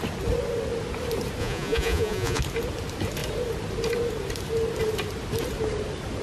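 A long-handled tool scraping and raking through dry pine-needle litter on the forest floor: faint scratching with scattered light clicks, a few sharper ones a little over one and a half seconds in. A faint wavering tone keeps coming back at one pitch underneath.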